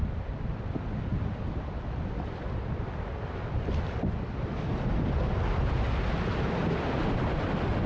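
Rushing whitewater of river rapids, growing louder about halfway through as the canoe runs down into them, with wind buffeting the microphone. A single knock comes a little before the middle.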